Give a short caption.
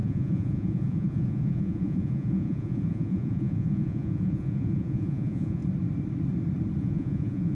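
Steady low rumble of an airliner in flight heard from inside the passenger cabin: jet engine noise and rushing airflow, even and unchanging.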